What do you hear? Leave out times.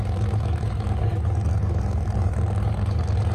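Modified Jeep Cherokee engines held at high revs, steady and loud.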